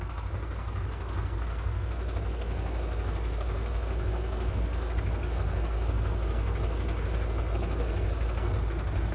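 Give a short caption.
Tractor diesel engine running hard under load, getting steadily louder as it strains to pull a trailer stuck in soft mud.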